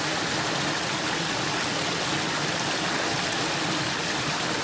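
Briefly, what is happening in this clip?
Small mountain brook spilling in a thin sheet over a stone ledge and splashing into a shallow pool, a steady, unbroken babbling of running water.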